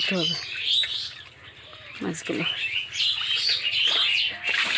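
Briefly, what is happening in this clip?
Small birds chirping over and over.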